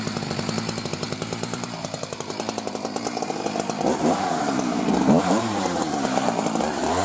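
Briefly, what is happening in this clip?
Husqvarna 372XP two-stroke chainsaw running hard while cutting wood, its engine pitch rising and falling as the throttle is worked.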